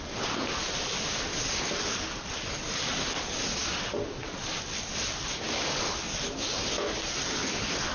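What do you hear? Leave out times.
Warm terry-cloth facial mitts wiping over a bearded face to wash off cleanser: faint, scratchy rubbing of towelling against beard and skin that swells and fades with each slow stroke, with a few light taps.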